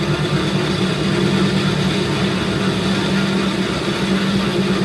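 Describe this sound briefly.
Metal lathe running with its chuck spinning while a negative carbide insert cuts away a weld on the part: a steady machine hum with a steady high whine over the noise of the cut.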